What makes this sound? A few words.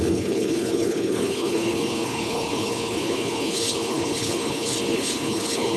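vacuum cleaner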